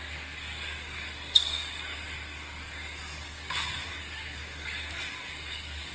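Indoor volleyball rally: sharp slaps of hands on the ball, the loudest about one and a half seconds in and another about three and a half seconds in, over a steady low hum of the gym and faint distant voices.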